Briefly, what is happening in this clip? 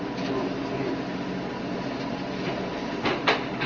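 A Tarrant leaf vacuum unit runs steadily with an engine-and-fan drone while its hose sucks up and shreds a pile of leaves. A few sharp knocks break through.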